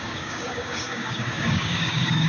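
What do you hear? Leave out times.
A motor vehicle going past.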